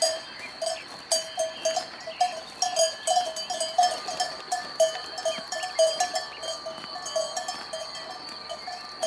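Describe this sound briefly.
Bells on grazing cattle clanking irregularly, many quick ringing strikes that bunch up and thin out, over a steady high-pitched tone.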